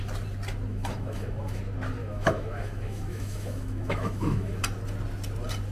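Knife blade knocking and tapping on a cutting board while a large bluefin tuna is butchered, with one sharp knock about two and a half seconds in, over a steady low hum.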